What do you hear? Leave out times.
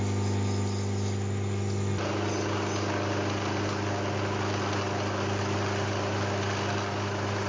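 Milling machine spindle motor switched on and running steadily while a small twist drill drills holes in an aluminium part.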